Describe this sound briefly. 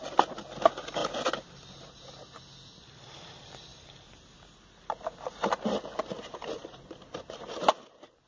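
Plastic toy armoured car being handled and turned over on its cardboard box: irregular clicks, scrapes and rattles in bursts, with quieter stretches between.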